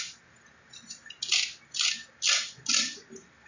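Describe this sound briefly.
Small kitchen scissors snipping a bunch of fresh coriander and parsley.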